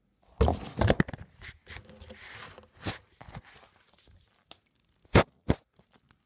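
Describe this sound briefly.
Handling noise.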